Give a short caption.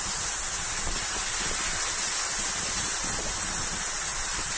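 Sea surf: small waves breaking and washing up the shore in a steady rushing noise, with a constant high hiss over it.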